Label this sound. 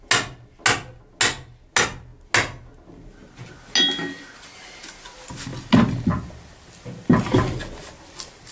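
hammer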